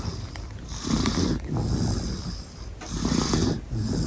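A sleeping toddler snoring softly, one slow breath about every two seconds.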